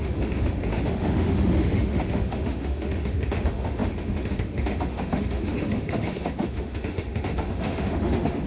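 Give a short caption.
Freight train cars rolling past close by: a loud, steady rumble with rapid clattering of wheels over the rail joints, and a few brief high squeaks.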